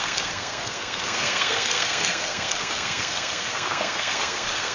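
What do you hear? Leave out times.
Blueberry jam boiling in a metal pail over a campfire: a steady bubbling hiss.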